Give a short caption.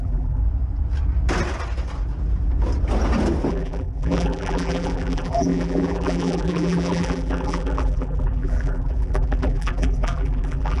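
Scrap sheet metal and paper being handled: repeated crinkling, scraping and clattering at irregular moments, over a steady low rumble.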